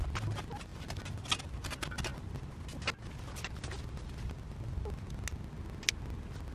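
Metal shovel scraping and chopping into hard, gravelly soil, loudest right at the start, followed by scattered scrapes and clinks.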